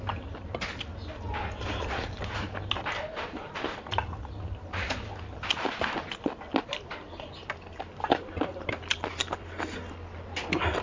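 Close-miked chewing of a mouthful of rice and chicken curry eaten by hand: many sharp, wet mouth clicks and smacks. A low steady hum runs underneath.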